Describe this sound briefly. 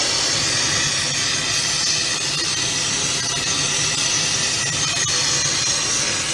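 Oxy-fuel gas torch flame hissing steadily while it heats brass, with a low rumble under the hiss and a few faint ticks.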